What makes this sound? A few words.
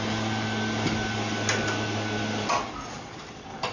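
machine hum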